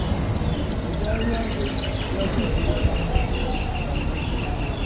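A bird calling in a rapid series of short high chirps, about five a second, from about one and a half seconds in, over a low background rumble and faint distant voices.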